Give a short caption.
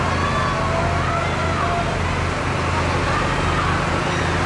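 Steady low engine hum of a tractor pulling a parade float, under a crowd of voices with many short calls and shouts rising and falling in pitch.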